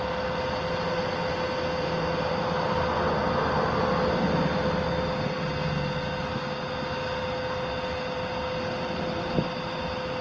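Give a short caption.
The 6.6-litre V8 diesel of a 2009 Chevrolet C5500 bucket truck running at a steady idle.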